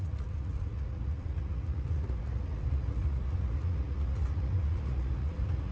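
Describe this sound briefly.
Airbus A220-300 heard from inside the cabin: a steady low rumble of its Pratt & Whitney PW1500G geared turbofans and airframe.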